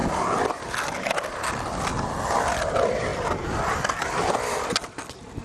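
Skateboard wheels rolling on a concrete bowl: a continuous roar that rises and falls as the rider carves the walls, with a few sharp knocks.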